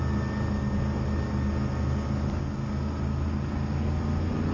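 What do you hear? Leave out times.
Modified race car's V8 engine at racing speed in traffic, with wind buffeting the roof-mounted microphone. The revs climb.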